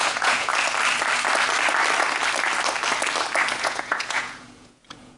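Audience applauding, a dense patter of many hands clapping that begins just after the start and dies away about four and a half seconds in.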